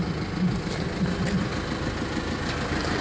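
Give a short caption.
Kia Bongo III truck engine idling steadily.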